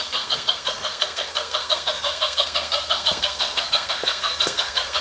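LEGO 2-8-0 model steam locomotive running along plastic LEGO track, making a fast, even clatter of about seven beats a second.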